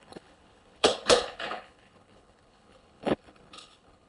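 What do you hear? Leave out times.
Clinks and taps of a screwdriver and small metal sewing-machine parts being handled and set down on a tabletop. Scattered single strokes.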